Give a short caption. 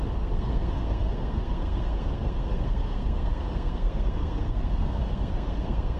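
Heavy rain beating steadily on a car's roof and windscreen, heard from inside the cabin over the low rumble of the moving car.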